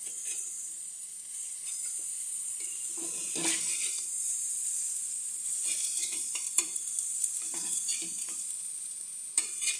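Halved tomatoes sizzling steadily on a hot flat pan as they are turned over. Short scrapes and clicks of a utensil against the pan come again and again while the pieces are flipped.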